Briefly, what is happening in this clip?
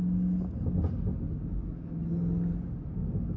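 Supercharged V8 of a Chevrolet Camaro ZL1 1LE heard from inside the cabin while driving.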